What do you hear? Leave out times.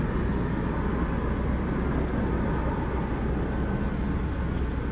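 Steady low outdoor background rumble, even throughout, with no distinct events.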